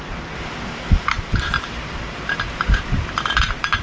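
Aluminium bait-mold plates clinking and knocking as the mold is handled and worked open: a scatter of short metallic clicks and light taps, busiest toward the end.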